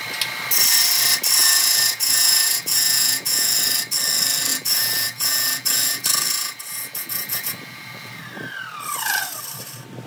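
Wood lathe running with a steady high whine while a gouge cuts into the spinning log blank, a loud rasping, pulsing scrape of chips coming off the wood. The cutting stops, and near the end the lathe's whine falls steeply in pitch as it is switched off and spins down.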